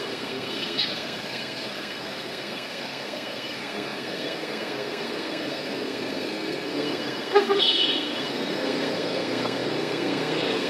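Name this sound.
traffic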